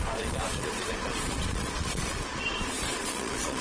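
Indistinct voices over a steady low rumble, with a few small knocks.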